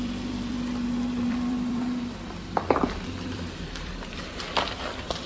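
Parked car idling with a steady hiss and a low hum; the hum stops about two seconds in, and a few short sharp clicks follow.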